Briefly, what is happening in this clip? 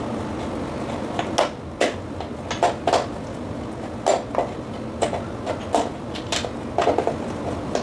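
A 6-in-1 screwdriver's flathead bit working on the metal brackets of a vertical-blind head rail: irregular sharp clicks and taps of the tool on metal, coming in quick flurries of several clicks at a time.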